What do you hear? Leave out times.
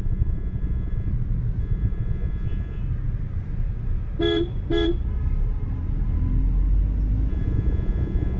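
Steady low engine and road rumble inside a Suzuki Ignis car moving through town traffic.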